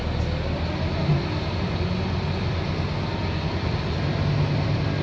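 Scania K230UB single-deck bus heard from inside the passenger saloon: its five-cylinder diesel engine runs steadily with a low rumble while under way. About half a second in, a faint whine rises in pitch.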